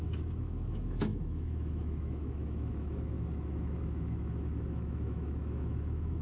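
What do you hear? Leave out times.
John Deere 7810 tractor's diesel engine running steadily, heard from inside the cab.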